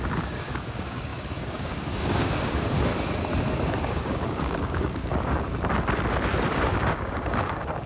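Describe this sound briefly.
Wind rushing over the microphone of a motorcycle riding along a wet road, with the bike's running and road noise under it, swelling and easing in several waves.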